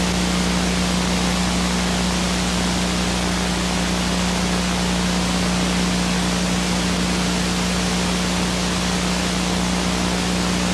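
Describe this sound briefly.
Steady hiss and static with a constant low hum underneath, the noise of a blank stretch of videotape.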